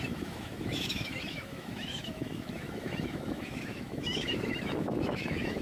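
Seabird colony of terns and frigatebirds calling: repeated harsh calls every second or so, over a steady low rumble of wind on the microphone and lapping water.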